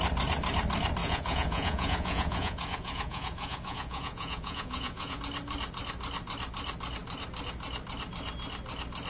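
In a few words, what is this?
insertion machine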